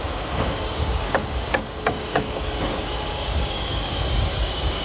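Hammer knocks on the wooden hull planking of a pinisi boat being fitted at the bow: about four sharp knocks in quick succession, starting about one and a half seconds in, over a steady hiss.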